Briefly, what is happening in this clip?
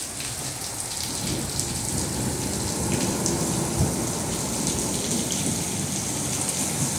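Heavy rain pouring steadily in a thunderstorm.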